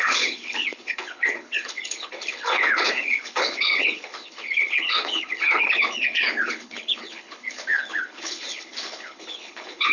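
Chickens clucking: an irregular string of short calls, sometimes several in quick succession.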